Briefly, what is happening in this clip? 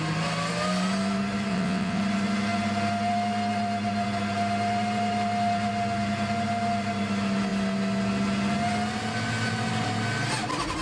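Porsche 911 GT3 R race car's flat-six heard from inside the cockpit, held at low, steady revs while the car creeps along at low speed.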